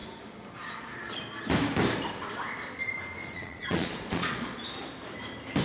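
Dull thuds, four or so, at irregular intervals in a large room.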